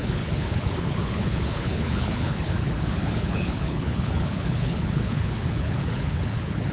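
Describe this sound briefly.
Steady low rumble and hiss of wind buffeting the microphone.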